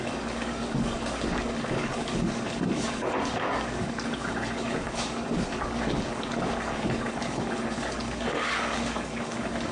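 Fish and tomato sauce simmering in a wok, bubbling with irregular gurgling pops over a steady low hum. A louder pop comes about three seconds in, and a longer bubbling swell near the end.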